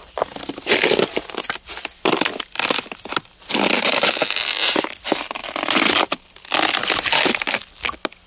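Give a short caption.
Ice breaking and crunching: a run of irregular crunches and cracks, some short and some drawn out, with brief pauses between them.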